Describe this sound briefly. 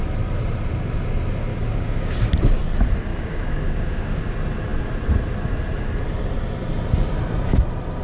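Car engine idling and creeping forward, heard from inside the cabin as a steady low rumble, with a few brief knocks along the way.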